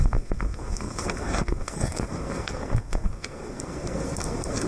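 Scattered light clicks and taps at an irregular pace, the sound of small objects being handled.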